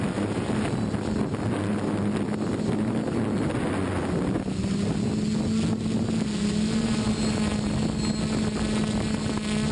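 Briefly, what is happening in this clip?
Quadcopter drone's motors and propellers humming steadily, heard from the drone's own camera, over a rush of air.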